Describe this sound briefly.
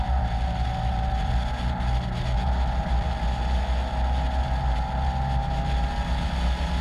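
Caterham Seven's 2.3-litre Ford Duratec four-cylinder running hard on track.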